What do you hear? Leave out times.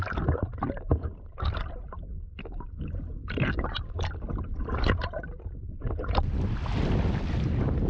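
Strong wind buffeting the microphone on a kayak in choppy water, a constant heavy rumble.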